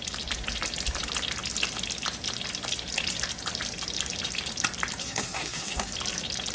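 Thick red berbere and tomato stew sauce sizzling and bubbling in a pot, a steady crackle of small pops.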